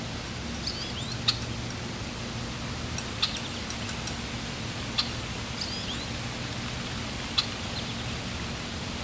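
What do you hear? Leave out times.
Hot cooking oil sizzling with a steady hiss over a low hum.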